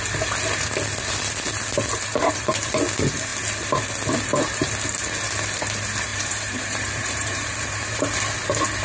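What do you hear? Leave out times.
Chopped onion and garlic sizzling in oil in a wok, with a wooden spatula scraping and clicking against the pan as it stirs, in two spells of stirring.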